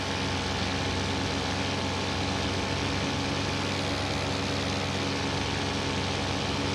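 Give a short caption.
Parajet Maverick paramotor's two-stroke engine and propeller running steadily in flight, heard from the pilot's seat.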